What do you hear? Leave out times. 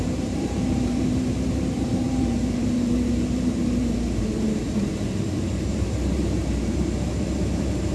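Scania K410 coach's DC13 inline-six diesel engine running under way, heard from inside the lower deck.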